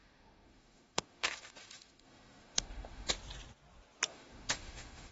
Sound effects > Natural elements and explosions
falling cone leaves light
Falling cone to the leaves lightly
forest, cone